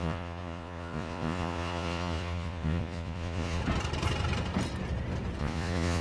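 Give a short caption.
English Electric Class 37 diesel locomotive, with its V12 diesel engine, running as it moves slowly along the platform road. It grows steadily louder as it draws near, with regular clicks from the wheels on the rails.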